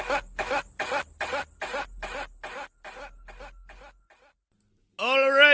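A man laughing in short breathy bursts, about four a second, that fade away over some four seconds. A man's voice starts near the end.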